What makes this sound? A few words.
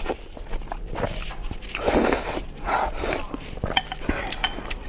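noodle slurping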